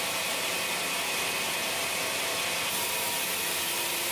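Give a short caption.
Band sawmill blade ripping lengthwise through a wadang (Pterospermum javanicum) cant: a loud, steady sawing noise with a high whine running through it.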